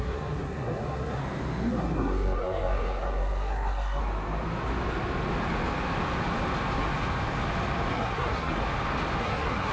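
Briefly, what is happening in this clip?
Henschel FM1200 high intensity mixer starting up empty: its motor and mixing blades spin up.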